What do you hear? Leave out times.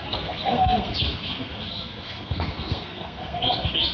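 Birds chirping outdoors.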